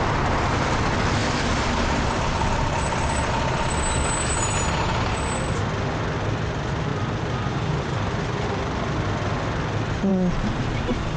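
A passenger minibus's engine and road noise as it pulls up at the kerb, with a hiss in the first couple of seconds and a thin high brake squeal around the middle. A short loud pitched tone sounds near the end.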